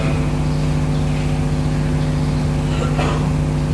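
A steady low hum with evenly spaced overtones over a background hiss, with a faint brief sound about three seconds in.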